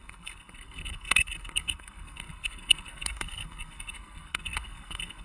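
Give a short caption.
Camera mounted on a cyclocross bike rattling and knocking as the bike rides over rough grass and dirt, with wind buffeting the microphone.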